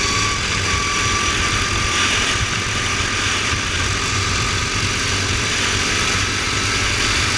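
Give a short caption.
Single-cylinder go-kart engine heard from onboard the kart, its pitch rising and falling with the throttle through the corners over a steady low rumble.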